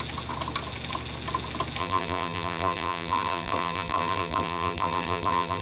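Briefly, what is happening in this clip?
Hand screwdriver driving a light switch's mounting screws into a plastic electrical box.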